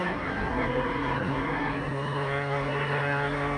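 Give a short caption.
Porsche 911 RSR's flat-six engine at racing speed, heard from inside the cabin.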